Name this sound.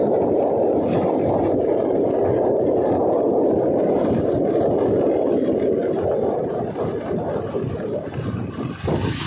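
wind noise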